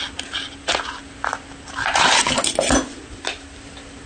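A sheet of compressed gasket material being worked and torn down to shape around a small metal adapter plate: a few sharp clicks, then about a second of crackling and tearing, and one last click.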